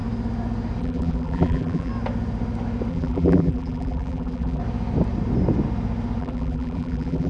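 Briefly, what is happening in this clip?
Tour boat's engine running with a steady low drone, with occasional gusts of wind on the microphone.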